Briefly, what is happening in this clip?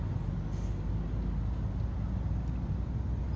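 Steady low rumble of road traffic, with a few faint clicks over it.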